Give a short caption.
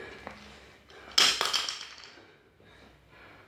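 Jump-rope workout coming to a stop.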